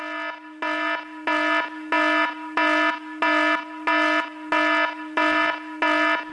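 Alarm sounding in evenly repeated pulses, about three every two seconds, over a steady low tone. It starts after a short silence and cuts off just before the end.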